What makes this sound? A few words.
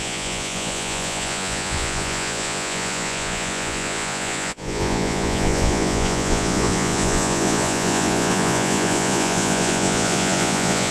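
stream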